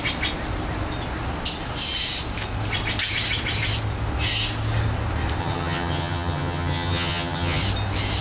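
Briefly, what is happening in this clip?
Steller's jays calling: rapid series of short notes repeated in bursts all through, over a low steady rumble.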